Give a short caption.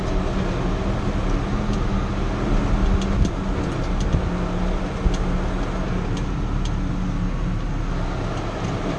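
Fiatagri 88-94 tractor's 3.9-litre turbocharged diesel engine running steadily under way, heard from inside the cab.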